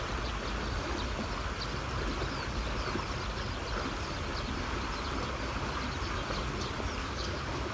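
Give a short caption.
River water flowing with a steady, even rush, with faint high chirps scattered over it.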